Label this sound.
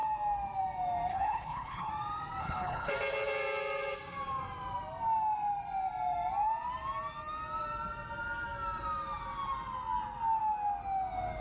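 siren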